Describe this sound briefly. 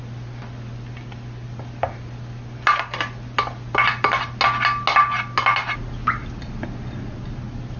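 A wooden spatula stirring and scraping thick oatmeal porridge as it bubbles in a small pan on a gas stove.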